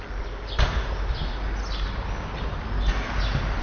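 Ride noise of a bicycle rolling over stone paving, a steady low rumble, with one sharp knock about a second in. Short high chirps repeat about once a second.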